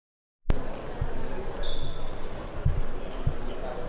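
Silence, then about a second in the sound of a large indoor lobby cuts in: a steady wash of distant voices and footsteps. A few low thumps and two short high squeaks come through it.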